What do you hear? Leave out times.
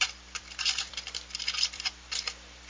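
Cut steel guitar-string ends being pulled out through a Telecaster's bridge by hand.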